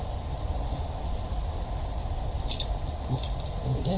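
Two short, sharp clicks, one a little before three seconds in and one about half a second later, from a multi-bit screwdriver being handled, over a steady low background hum.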